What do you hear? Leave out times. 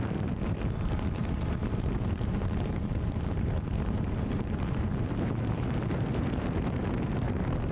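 DJI Phantom 2 quadcopter's motors and propellers buzzing steadily, as heard by the camera riding on it, with wind rushing over the microphone.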